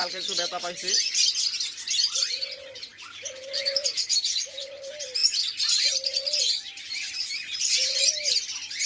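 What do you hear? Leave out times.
A diamond dove cooing.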